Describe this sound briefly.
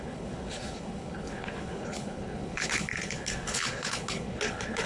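Irregular rustling, crackling and scraping noises that come and go in clusters.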